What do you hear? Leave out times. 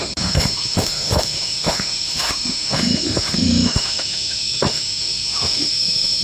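A steady high chorus of insects.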